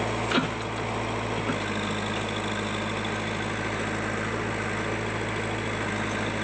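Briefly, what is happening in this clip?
JCB backhoe loader's diesel engine running steadily while the backhoe digs.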